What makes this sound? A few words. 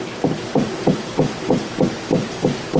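knife chopping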